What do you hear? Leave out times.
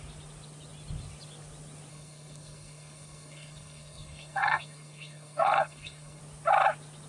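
Turkey yelping.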